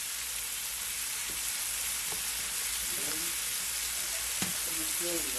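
Green beans and onions sizzling in oil in a stainless steel pan kept on high heat for a dry stir-fry: a steady hiss, with a single click about four and a half seconds in.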